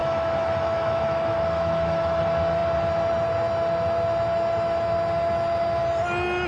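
A commentator's long, steady held "gooool" cry over the hum of a stadium crowd, celebrating a goal; near the end the held note breaks into ordinary speech.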